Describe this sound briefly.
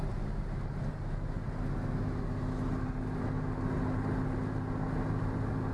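Car engine drone and road noise heard from inside the cabin while driving, steady and even.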